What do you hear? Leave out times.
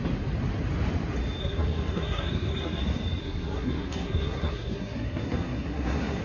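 Intermodal freight train cars rolling past: a steady rumble of steel wheels on rail, broken by a few brief high-pitched squeals from the wheels at different pitches.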